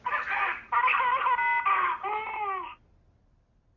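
A high-pitched squealing voice in several wavering bursts, which stops about two and a half seconds in.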